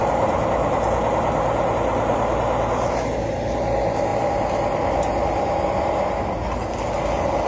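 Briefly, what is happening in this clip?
Heavy trucks' engines running steadily.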